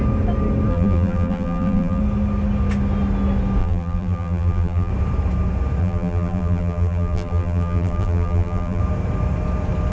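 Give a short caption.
The CRJ-1000's rear-mounted GE CF34 turbofans running, heard inside the cabin: a loud, steady low rumble under a constant high whine.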